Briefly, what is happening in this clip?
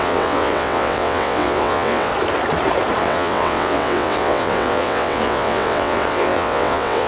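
Forest stream running steadily, a continuous rush of water.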